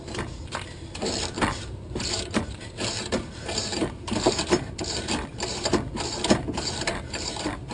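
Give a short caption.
A hand ratchet wrench clicking quickly as it is worked back and forth to loosen the top bolts at a van's rear wheel hub.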